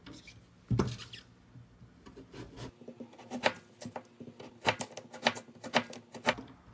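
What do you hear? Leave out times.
Kitchen knife slicing Korean radish on a plastic cutting board.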